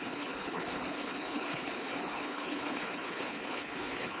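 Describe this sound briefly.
Plastic bag-making machine running: a steady mechanical hum with a constant high whine as its rollers and shafts turn the plastic sheet through.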